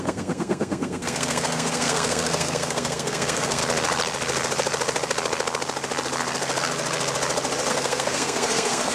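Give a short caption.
Small Robinson helicopter running close by, its rotor beating in a fast, even chop over a steady engine drone.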